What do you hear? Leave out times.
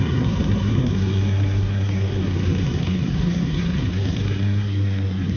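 Zero-turn riding mower's engine running at steady mowing speed.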